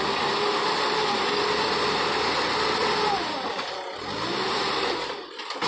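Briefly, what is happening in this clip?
JCB 3DX Eco Xpert backhoe loader's diesel engine working under load while pushing soil with the front bucket, its pitch rising and falling repeatedly.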